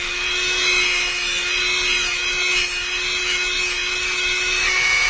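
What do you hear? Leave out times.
Dremel rotary tool running at high speed and cutting into steel drain-snake wire.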